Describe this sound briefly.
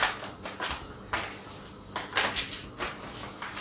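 Packet of tea premix crinkling and rustling as it is tipped and shaken to pour the powder into a plastic canister: irregular faint crackles.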